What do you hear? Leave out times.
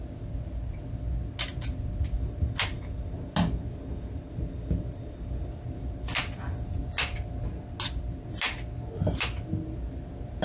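Kitchen scissors snipping through slices of boiled pork on a plate.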